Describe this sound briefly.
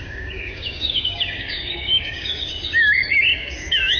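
Songbirds singing.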